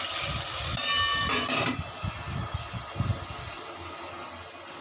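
Tomatoes sizzling in hot oil in an aluminium karahi, with two ringing metal clanks about a second in as the aluminium lid is set on the pan. Near the end the sizzle is quieter under the lid.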